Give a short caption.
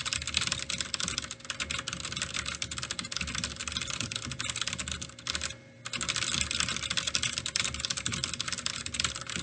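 Fast touch-typing on a Das Keyboard mechanical keyboard with tactile Cherry MX Brown switches.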